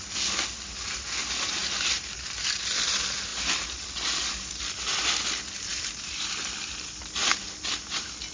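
Dry leaf litter and twigs rustling and crunching in irregular bursts as they are handled on the forest floor, with one sharper crack about seven and a half seconds in.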